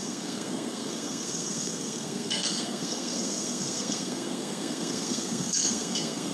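A spoon clinking against a dish a few times, once about two and a half seconds in and twice more, loudest, about five and a half seconds in, as a baby is spoon-fed cereal. Heard over steady hiss and hum from an old cassette tape played back through earbuds into a phone.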